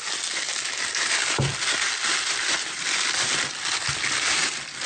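White tissue paper being pulled out of a product box and crumpled in the hand: a continuous crinkling. There is a single short thump about one and a half seconds in.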